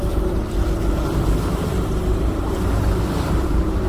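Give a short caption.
Catamaran under way: a steady rush of water along the bow with wind buffeting the microphone, under a faint steady hum.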